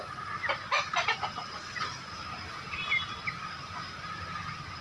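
Indonesian native chickens (ayam kampung) clucking: a cluster of short, sharp calls in the first second and a half, loudest about a second in, then a few fainter calls.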